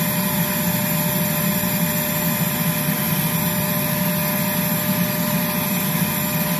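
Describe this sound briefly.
Armor All AA255 wet/dry shop vacuum running with a steady motor whine and a rush of air, sucking dirt, dust, dog food and dog hair off a carpet through its narrow crevice nozzle.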